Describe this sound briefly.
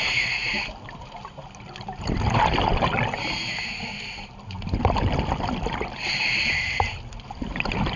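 Scuba diver breathing through a regulator underwater.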